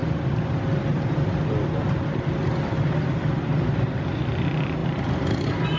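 GE U20 diesel-electric locomotive's diesel engine running steadily as it approaches slowly through floodwater over the track, a low, even rumble.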